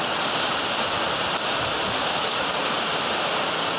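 Heavy rain and strong wind of an arriving typhoon: a steady, even rush of noise.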